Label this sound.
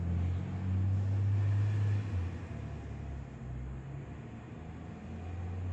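drone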